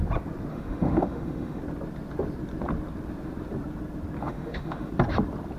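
Wind rumbling on the microphone aboard a small boat at sea, with a few faint knocks and clicks from handling the spinning rod and reel.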